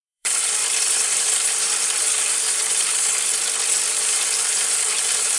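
Bezzera Unica espresso machine pumping water through its group head and flow control device in a thin stream, a steady hissing buzz. It starts abruptly about half a second in and cuts off sharply near the end.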